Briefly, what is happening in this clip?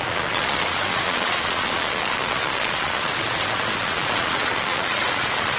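Steady rain falling, an even hiss of drops on surfaces.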